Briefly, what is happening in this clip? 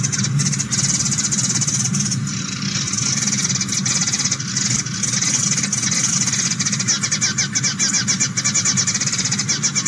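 A flock of small birds chattering: many quick overlapping high chirps over a steady low hum.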